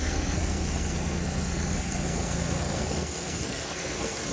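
An engine running steadily with a low hum, under a constant rushing noise from wind on the microphone and granular nitrogen-sulfur fertilizer pouring from a loading auger into a semi-trailer hopper.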